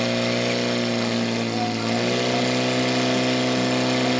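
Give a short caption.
Portable fire pump engine running hard at high revs, feeding water into the delivery hoses during a fire-sport attack.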